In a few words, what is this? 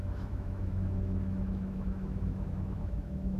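truck engine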